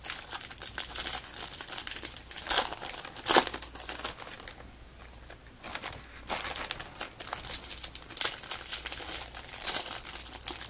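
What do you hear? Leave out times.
Foil wrappers of Topps baseball card packs crinkling and tearing as they are opened and handled, an irregular run of crackles with several sharp louder ones.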